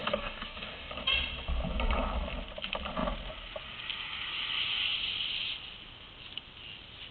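Bicycles going past close by: scattered light mechanical clicks, then a steady high hiss for about two seconds that fades out about five and a half seconds in.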